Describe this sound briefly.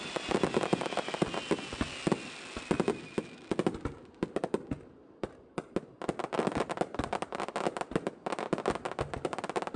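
Aerial fireworks: several whistling shells, each whistle falling in pitch, over a dense crackle of popping bursts.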